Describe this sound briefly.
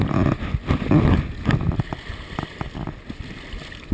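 Sea kayak being paddled through choppy water against a two-knot tide.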